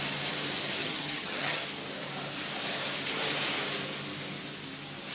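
Steady fan noise: a loud, even whoosh with a low motor hum beneath it.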